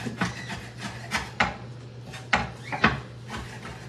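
Food prep on a wooden cutting board: a few irregular knocks and rubbing as greens are cut and moved about by hand, over a faint low steady hum.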